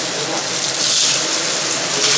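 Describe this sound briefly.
Ground beef sizzling as it fries in a pan, stirred now and then.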